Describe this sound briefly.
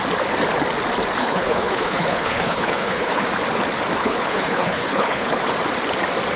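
Shallow river running steadily over rocks, a constant rushing flow.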